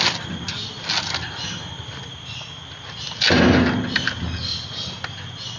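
Sun bear tearing and crunching the fibrous husk of a coconut with its teeth, in three sharp ripping bursts, the loudest about three and a half seconds in.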